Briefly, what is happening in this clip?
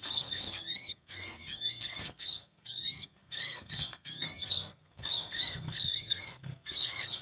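Bird-lure recording of excited sunbirds calling: sogok ontong (sogon) mixed with kolibri ninja (konin). Rapid, high, thin chirps and sharp slurred notes come in busy bursts broken by short pauses.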